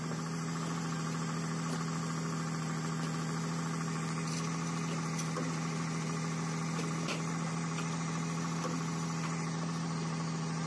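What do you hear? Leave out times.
Diesel engine of the recovery vehicle running at a steady speed as it drags the dead-tracked excavator out on a cable.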